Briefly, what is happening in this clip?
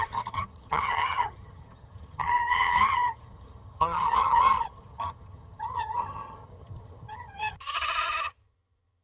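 The tail of a cow's moo.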